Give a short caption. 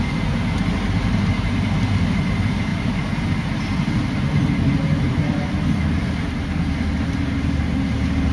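Steady low engine and road rumble of a moving motor vehicle, heard from on board.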